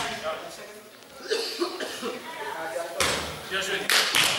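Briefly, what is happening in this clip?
Men's voices talking and calling in an echoing sports hall, with a few sharp knocks on the hard floor.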